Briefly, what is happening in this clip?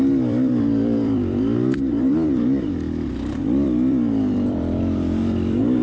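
Enduro motorcycle engine revving up and down.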